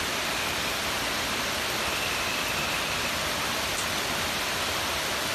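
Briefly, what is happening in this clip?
Steady rain falling, a continuous even hiss without a break.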